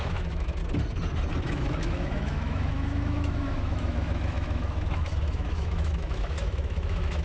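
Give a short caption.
UTB 445 tractor's four-cylinder diesel engine running steadily as the tractor is driven slowly, heard from inside its cab, with a few short knocks and rattles.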